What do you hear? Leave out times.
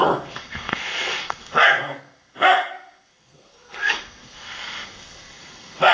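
A dog barking in short, sharp barks.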